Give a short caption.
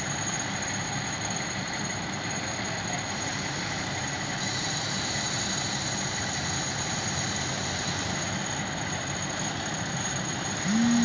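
Thai diesel railcar train running at a platform with a steady rumble.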